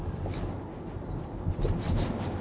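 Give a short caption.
Tesla turn-signal indicator ticking inside the cabin.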